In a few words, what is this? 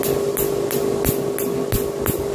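tattoo removal laser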